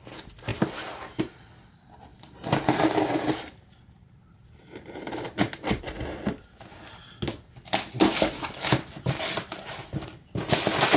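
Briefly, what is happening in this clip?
A cardboard shipping box being handled and cut open with a knife: packing tape being slit, and cardboard scraping and rustling in irregular bursts with small clicks.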